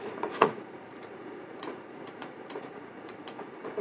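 A few light, scattered clicks from the computer's controls over faint background hiss, with one sharper click about half a second in, as the eraser brush is worked in Photoshop.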